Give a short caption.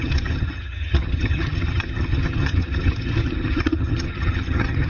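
Steady rushing noise of a mountain bike in motion: wind buffeting the camera's microphone and knobby tyres rolling over gravel and dirt trail. Scattered knocks and rattles come through as the bike goes over bumps.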